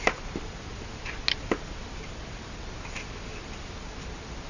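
A few sharp clicks of a computer mouse button, in two pairs about a quarter second apart and then a fainter single click, over steady microphone hiss.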